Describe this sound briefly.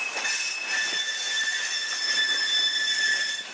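Steel wheels of a rail vehicle squealing against the rails, with long, steady high-pitched squeals over a grinding rumble and scattered clicks.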